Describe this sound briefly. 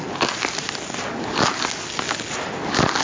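Handfuls of dry, powdery red dirt crumbling and pouring through fingers into a plastic tub.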